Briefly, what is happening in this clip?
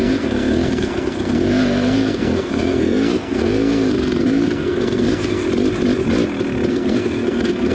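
KTM 300XC's single-cylinder two-stroke engine running under constant throttle changes as the dirt bike is ridden, its pitch rising and falling over and over.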